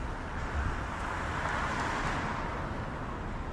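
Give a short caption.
City traffic and road noise on wet streets.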